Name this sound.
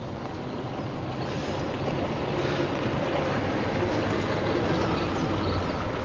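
ambient noise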